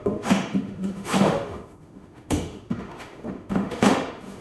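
Cardboard box being opened by hand: a series of scrapes and rustles as the flaps are pulled open, with a sharp crack about halfway through.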